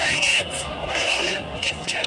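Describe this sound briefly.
Voices of people talking and calling out inside a moving van, over the steady drone of the van's road and engine noise at highway speed.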